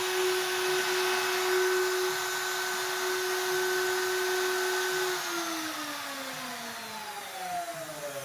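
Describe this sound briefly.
DeWalt router running at a steady high speed while it is slid along a radiusing jig, cutting a radius into a guitar fingerboard.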